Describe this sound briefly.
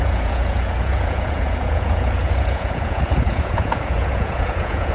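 MTZ Belarus tractor's diesel engine running steadily under load as it pulls on a cable tied to a tree stump.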